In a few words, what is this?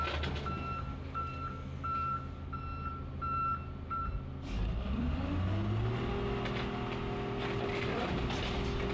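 wheel loader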